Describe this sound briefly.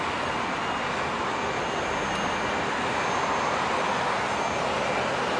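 Heavy construction machinery running with a steady rumble, while a warning beeper sounds in short repeated beeps.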